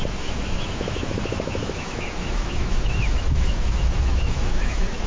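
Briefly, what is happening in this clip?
Small birds chirping and trilling throughout.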